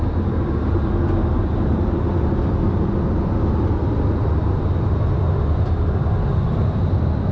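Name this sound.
vehicle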